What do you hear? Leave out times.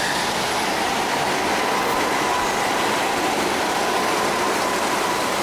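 Go-karts running laps on an indoor track, a steady mechanical drone with a faint steady high tone, echoing in a large hall.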